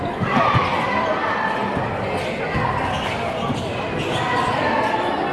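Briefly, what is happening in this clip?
Basketball dribbled on a hardwood gym floor during live play, under the steady chatter and shouting of a large crowd of spectators. The crowd's voices rise and fall, and everything echoes in the big hall.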